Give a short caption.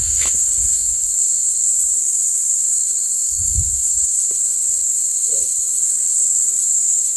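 A steady high-pitched chorus of insects, with a few low rumbles of wind on the microphone.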